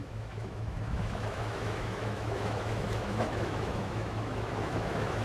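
Small sea waves washing at the shoreline, growing a little fuller about half a second in, over a steady low hum.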